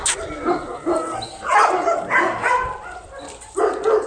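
Dogs barking, several short barks one after another.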